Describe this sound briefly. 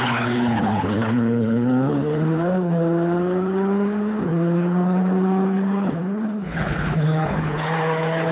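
R5 rally cars with turbocharged four-cylinder engines driven hard through tight tarmac bends, one car after another with abrupt cuts between them. The revs climb and drop sharply with each gear change.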